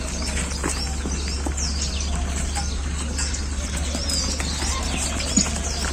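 Small birds chirping repeatedly in the background over a steady low rumble, with a few faint ticks.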